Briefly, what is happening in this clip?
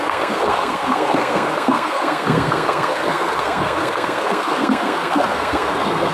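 Small mountain stream running over rocks in little cascades: a steady rushing of water with gurgles and small splashes.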